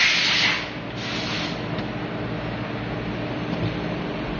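Automatic soldering machine running with a steady hum, its pneumatics letting out short bursts of compressed-air hiss: one fading about half a second in, another about a second in, and a third starting right at the end.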